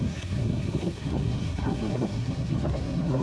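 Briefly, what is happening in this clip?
Wind blowing across the microphone: a loud, steady low rumble with irregular buffeting.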